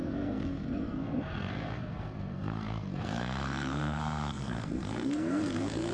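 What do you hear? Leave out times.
Dirt bike engine revving up and down repeatedly as the throttle is worked, its pitch wavering quickly.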